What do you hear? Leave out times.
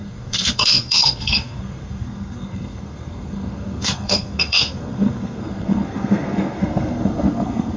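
A spoon clinking against a jar of tikka masala sauce as sauce is scooped out. The clinks are short and ringing and come in a few scattered groups, with a couple of duller knocks between them.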